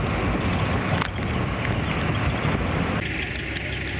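Rumble of a classic American car driving over a bumpy road, with wind rushing over the microphone and the engine low underneath; a sharp knock about a second in, and the sound changes abruptly near the end.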